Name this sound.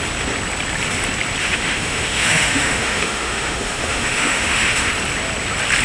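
water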